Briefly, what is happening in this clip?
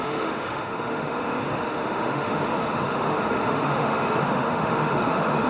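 Yamaha Jupiter MX 135 motorcycle under way.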